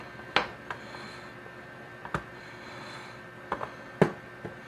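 Handling noise: a small plastic breaker enclosure and its cord being picked up, turned over and set down on a wooden table, giving about seven short knocks and clicks at uneven intervals, the loudest about half a second in and again near the end.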